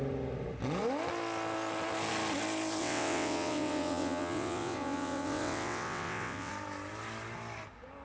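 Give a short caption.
Toyota Cressida drag car's swapped 2JZ straight-six engine revving and running hard, its pitch sweeping up and down again and again.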